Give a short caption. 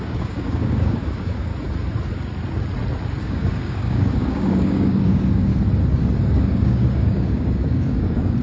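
V-twin chopper motorcycles riding, the engines running under way with the note rising and falling.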